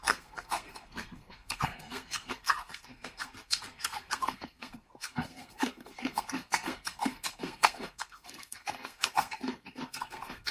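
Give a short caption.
Close-miked eating of braised eggplant and raw chili pepper: wet chewing and lip-smacking made of rapid, irregular clicky mouth noises.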